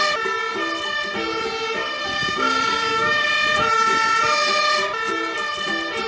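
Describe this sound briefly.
Fire engine siren sounding continuously, its pitch stepping back and forth between tones.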